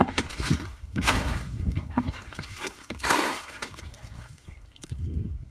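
Muddy water splashing and pouring as a small plastic bucket scoops it from a shallow pit and tips it out, in several separate surges, the loudest about a second and a half and three seconds in.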